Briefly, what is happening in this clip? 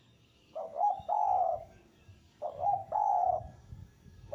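Spotted dove (derkuku) cooing persistently.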